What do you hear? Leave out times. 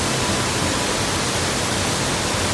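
Waterfalls in a rock gorge: a steady rush of falling and splashing water.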